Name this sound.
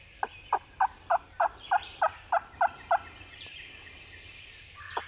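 turkey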